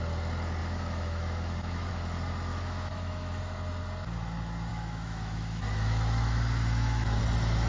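New Holland tractor's diesel engine running steadily while it pulls a laser land leveller. The engine note shifts abruptly about three and a half seconds in and again about five and a half seconds in, and is louder for the last couple of seconds.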